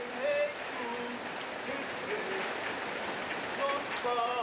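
Steady rain falling on wet pavement. A voice sings over it, with a long held note at the start and a short sung phrase about three and a half seconds in.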